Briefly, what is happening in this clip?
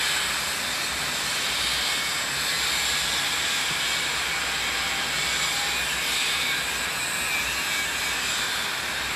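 Isuzu diesel pump engine running steadily, a loud even mechanical noise heard up close.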